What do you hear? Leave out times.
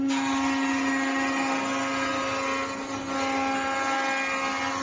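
Jointer (surface planer) switched on, its motor and cutterhead running with a steady hum.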